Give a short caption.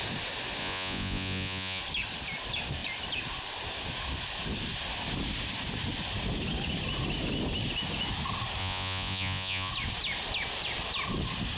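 Outdoor ambience: wind gusting on the microphone in low rumbles under a steady high hiss, with repeated short bird chirps and calls throughout.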